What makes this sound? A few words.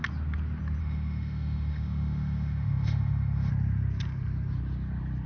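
engine rumble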